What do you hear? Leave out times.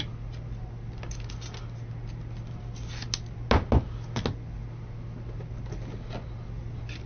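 Rigid plastic trading-card top loaders being handled.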